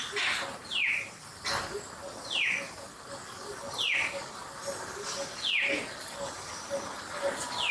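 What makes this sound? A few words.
bird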